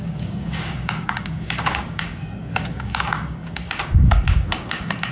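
Irregular sharp plastic clicking and rattling from two toy RC jeeps shoving nose to nose, over a low steady hum. A louder dull thump comes a little past four seconds in.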